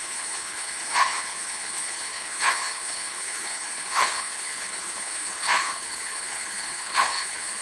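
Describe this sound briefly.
Sound-fitted Dapol model of the 0-4-0 saddle tank locomotive Invincible playing a steady steam hiss.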